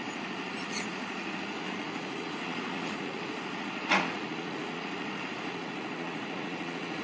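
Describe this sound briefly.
Heavy-equipment diesel engines running steadily.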